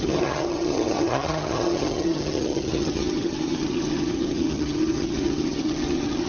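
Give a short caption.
1999 Yamaha YZF-R6's 600cc inline-four engine idling steadily.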